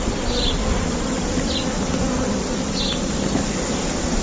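A honeybee swarm humming steadily, heard close up beneath the cluster, with a few short, higher buzzes now and then.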